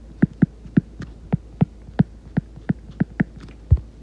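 A stylus tip tapping and clicking on a tablet's glass screen during handwriting: an irregular run of sharp clicks, about three to four a second, with a duller knock near the end.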